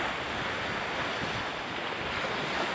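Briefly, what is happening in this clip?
Sea surf washing on the shore with wind.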